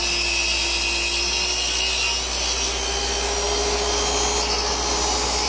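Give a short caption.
Hitachi C12RSH 12-inch sliding compound miter saw running at full speed, its blade lowered through a wooden board for a crosscut. A shop vacuum hooked to the saw's dust port hums steadily underneath.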